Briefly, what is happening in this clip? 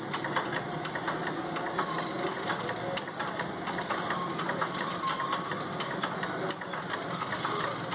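Power hacksaw machine cutting through a solid steel round bar, the blade stroking back and forth steadily under the motor's drive, with a dense run of small metallic ticks and rattles.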